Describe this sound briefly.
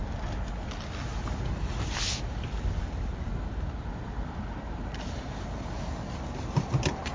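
Low, steady rumble of a car driving, heard from inside the cabin.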